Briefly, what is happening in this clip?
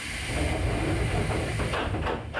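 Keisei 3700-series electric train pulling away from a station, heard from inside the car: the inverter-driven traction motors whine in several tones that rise slowly in pitch as it gathers speed.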